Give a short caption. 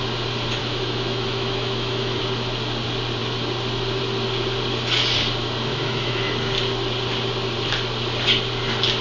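Steady low hum in a machine shop, with scattered light metallic clinks and taps of tools being handled at the mill.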